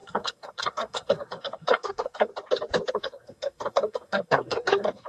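Manual milling machine's table being traversed by hand along the X-axis, giving a fast, even run of clicks, about six a second.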